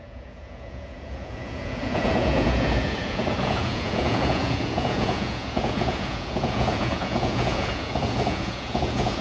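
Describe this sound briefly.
A long JR Freight container train passing close: the wheels of its flat wagons, loaded with JRF containers, clatter in a steady rhythm over the rail joints.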